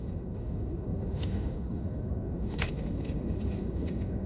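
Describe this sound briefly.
Insects chirping in a high, evenly repeated pulse over a steady low rumble of outdoor background noise.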